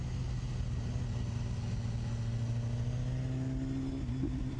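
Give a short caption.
Sport motorcycle engine running steadily while riding, heard from on board the bike.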